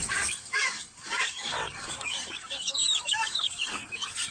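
A flock of Rhode Island Red chicks peeping, many short high calls overlapping without pause, with a couple of brief louder bursts of noise in the first second.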